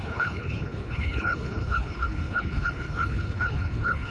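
A goose honking in a quick series of about ten short calls, roughly two to three a second, with a higher, longer call about a second in.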